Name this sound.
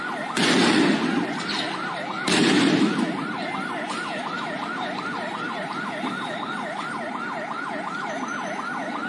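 siren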